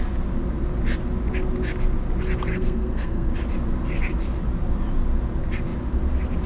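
Lamy Joy broad calligraphy-nib fountain pen writing a word on notebook paper: short, irregular nib strokes.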